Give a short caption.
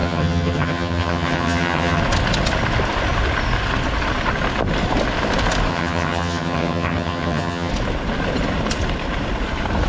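Motokettu off-road vehicle's engine running steadily while being ridden, with low uneven rumble from the ride over rough ground.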